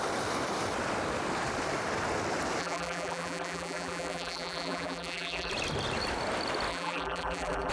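Sea waves washing against jetty rocks, with wind buffeting the microphone.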